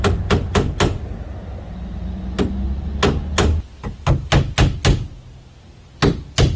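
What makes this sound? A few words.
hammer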